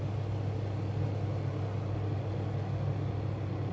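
A steady low machine hum, unchanged throughout, with a faint hiss over it.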